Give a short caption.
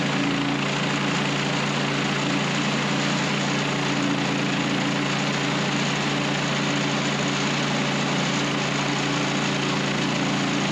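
Woodland Mills HM130 Max sawmill's petrol engine running steadily.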